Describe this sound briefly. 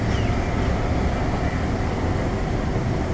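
SMRT C151 train rolling in along the platform.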